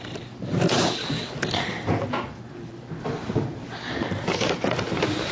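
Marker scratching on paper while writing, with knocks and handling bumps, the loudest a sharp knock about half a second in.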